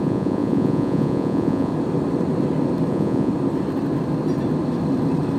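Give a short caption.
Steady cabin noise inside an Airbus A320-family jetliner in flight: an even, deep rush of airflow and jet engines, unchanging throughout.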